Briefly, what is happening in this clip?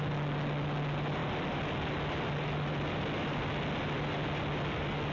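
Nose-mounted propeller and motor of a radio-controlled glider heard from an onboard camera, with loud wind rush over the microphone. A steady low hum from the propeller fades in and out several times.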